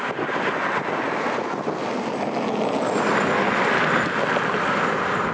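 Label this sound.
jet airliner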